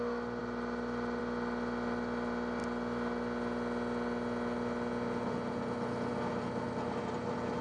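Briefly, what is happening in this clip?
Haas TM-1 toolroom mill driving an ISCAR T490 indexable cutter through a steady 0.150-inch-deep cut in steel.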